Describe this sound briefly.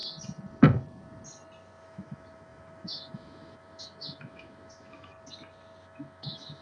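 A steady electrical hum over an online call's audio.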